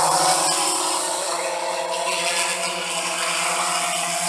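Quadcopter drone's motors and propellers humming steadily, a constant pitched buzz with no change in speed.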